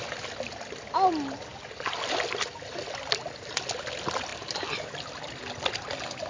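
Swimming-pool water splashing and sloshing as a child paddles in a life jacket, with many small sharp splashes. A short voice-like sound with a bending pitch about a second in is the loudest moment.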